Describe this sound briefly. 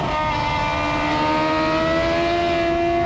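Onboard sound of an F1000 formula race car's 1000 cc motorcycle-derived engine pulling under load.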